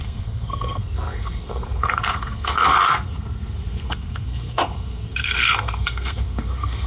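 Hand-handling noises as an e-bike headlight is taken off its metal fender bracket: a few short scrapes and rustles, the loudest about two and a half seconds in, and a sharp click of small hardware about four and a half seconds in, over a low steady hum.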